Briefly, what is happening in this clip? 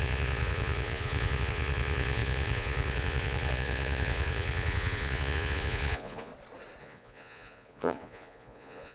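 BMW F850GS parallel-twin motorcycle engine running.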